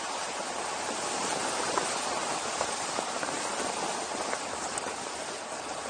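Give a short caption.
Steady rushing noise of wind and road going past a camera on a windy descent at speed, with a few faint ticks.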